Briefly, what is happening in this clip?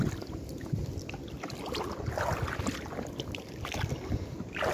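Paddle splashing and dripping water as an inflatable kayak is paddled, with irregular strokes over water lapping against the hull.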